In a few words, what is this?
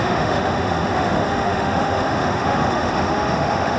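diesel locomotive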